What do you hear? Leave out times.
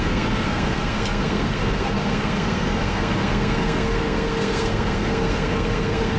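Steady flight-deck noise of an Airbus A319 on the ground with its engines running at idle.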